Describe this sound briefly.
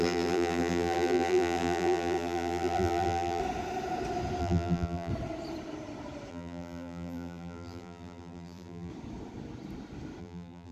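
R211T subway train accelerating away from a station: the traction motors whine in several tones that climb steadily in pitch, over wheel and rail clatter.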